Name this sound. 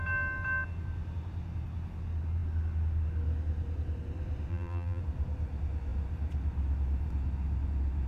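train horn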